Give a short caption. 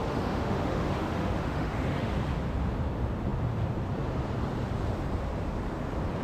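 Heavy surf of a rough sea washing and breaking continuously on the shore, with wind rumbling on the microphone.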